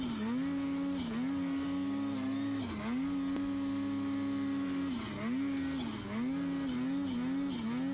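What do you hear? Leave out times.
Ski-Doo Freeride snowmobile's 850 turbo two-stroke twin running hard under load, its pitch wavering rapidly up and down as the throttle is worked.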